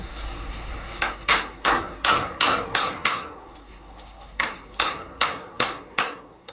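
Ball-peen hammer tapping a small steel piece down into a machine vise to seat it before drilling. There is a run of about seven light taps, a short pause, then five more, each with a brief metallic ring.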